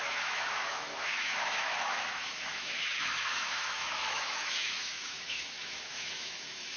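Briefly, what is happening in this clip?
Handheld shower head spraying water onto a dog's wet coat and a tiled floor: a steady hiss that swells and eases as the spray is moved around.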